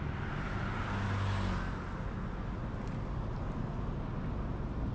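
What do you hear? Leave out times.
Road traffic on a wide city road.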